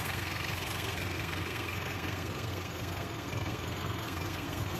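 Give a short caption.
Tractor diesel engine running steadily under way, heard from the driver's seat, with a constant low drone.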